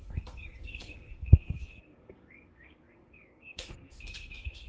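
Rapid, high bird-like chirps and tweets, many short falling glides in quick succession, with a sharp thump about one and a half seconds in.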